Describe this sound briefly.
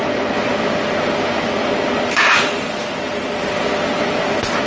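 Steady hum of the cooling fans of a TIG welding inverter and its water-cooling unit running idle, with a steady tone through it. Scattered short knocks and clanks of a steel pipe and a welding torch being handled.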